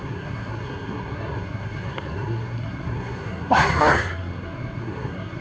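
Storm wind and heavy rain, with wind buffeting the phone's microphone in a steady rushing rumble. A louder burst about three and a half seconds in stands out for roughly half a second.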